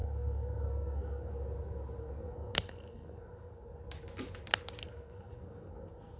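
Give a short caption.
A few sharp clicks on a tile floor as a kitten plays with dry cat food.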